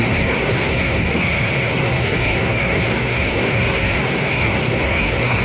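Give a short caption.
Waterfall pouring over rock ledges into a pool: a steady rush of falling, splashing water.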